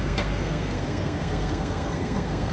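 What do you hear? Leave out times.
Industrial printing machine running with a steady, dense mechanical rumble and a few faint clicks.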